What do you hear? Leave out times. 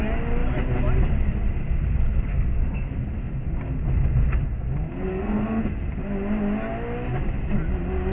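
Subaru Impreza rally car's flat-four engine heard from inside the cabin under hard driving, revving up several times as it accelerates hard and dropping back between the pulls.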